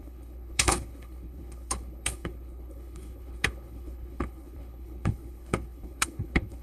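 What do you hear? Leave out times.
LG refrigerator's plastic parts giving sharp, irregularly spaced cracks and pops over a steady low hum. This is thermal expansion noise: the plastic components contract and expand as the temperature changes.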